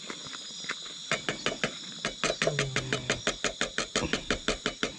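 A rapid, even run of clicks, about six a second, starting about a second in, over a steady high chirring of crickets.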